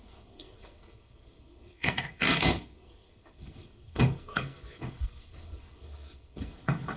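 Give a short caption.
Knocks and clatters of cleaning items handled on a bathroom counter and sink while wiping with a cloth.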